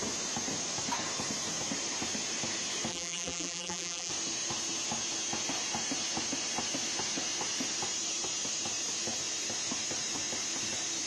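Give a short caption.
Pneumatic forging power hammer striking red-hot steel bar stock in fast repeated blows to forge steel balls. A steady high hiss and a low hum run under the blows.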